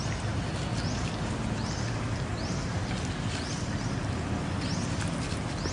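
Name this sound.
ambience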